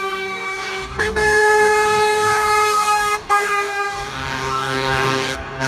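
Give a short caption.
A convoy of trucks passing and sounding their air horns.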